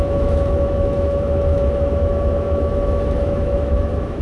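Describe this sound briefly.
Cabin sound of a 2008 New Flyer C40LFR natural-gas transit bus underway: a steady low engine and road rumble with a driveline whine that rises in pitch as the bus picks up speed, holds steady.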